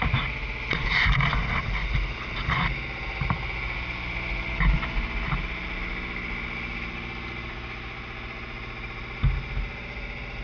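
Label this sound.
boat engine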